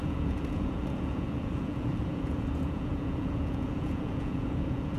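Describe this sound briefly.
KiHa 75 diesel railcar running steadily at speed, heard from inside the passenger car: a constant engine and transmission hum over the rumble of wheels on rail, with a few faint ticks.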